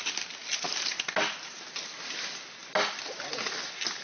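Machete chopping into a felled tree trunk: two sharp blows about a second and a half apart, with fainter knocks between.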